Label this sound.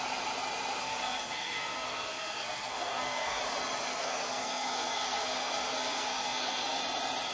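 hair dryer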